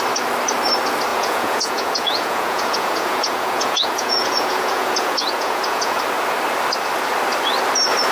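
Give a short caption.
Hummingbirds chipping: dozens of short, high chips scattered irregularly, some with a quick downward slur, over a steady background hiss.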